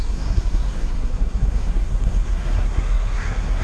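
Steady low rumble of wind and road noise on a camera microphone held out of a moving car's window, with a few faint high chirps in the first second.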